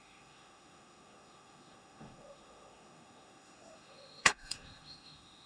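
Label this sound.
air rifle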